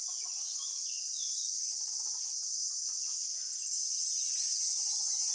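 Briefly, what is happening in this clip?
Steady high-pitched insect drone, with many short bird chirps and clucking calls over it.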